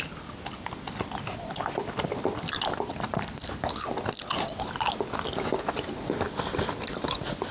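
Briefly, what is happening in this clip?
Close-miked eating of cotton candy: a steady, irregular run of short mouth clicks and smacks as the spun sugar is chewed.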